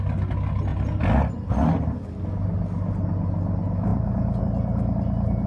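An engine running steadily, with two brief rushing noises about a second and a half and one and a half seconds in.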